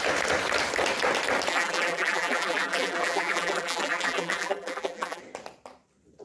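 Audience clapping in applause, many hands at once, thinning out and dying away after about five seconds.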